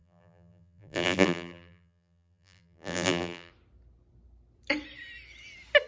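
Two short clatters of plastic LEGO bricks knocked down in a chain reaction, then children giggling near the end.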